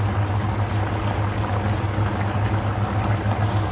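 Palak chicken simmering in milk in an uncovered stainless-steel pot: a steady, even bubbling hiss.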